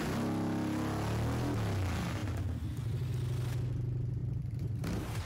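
Loud Harley-Davidson V-twin through Vance & Hines Big Radius pipes with the baffles removed, revved up and back down about a second in, then running at a steady speed.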